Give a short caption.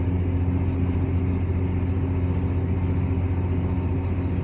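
Steady running noise inside a ScotRail Class 170 Turbostar diesel multiple unit at speed.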